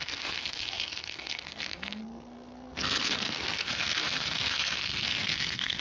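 Dense crackling rustle of leaves and branches, in two long stretches with a short break about two seconds in.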